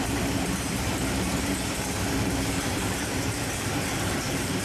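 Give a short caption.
Carbureted 434 cubic-inch small-block Chevrolet stroker V8 running steadily on an engine dyno, held at an even speed with no revving.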